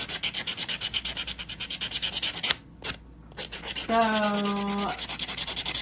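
Nail buffer block rasping over a dip powder nail in quick back-and-forth strokes, several a second, smoothing the hardened powder. The strokes pause briefly a little under three seconds in, then resume.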